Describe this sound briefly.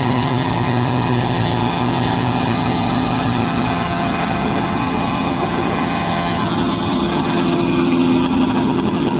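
An FM-80 two-stroke motorized bicycle engine with a small expansion chamber, running hard under way.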